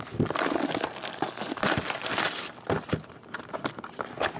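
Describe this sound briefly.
Plastic and foil packaging crinkling and crackling as a sealed trading-card box is unwrapped and opened and its stack of foil-wrapped card packs is lifted out: a run of sharp rustles.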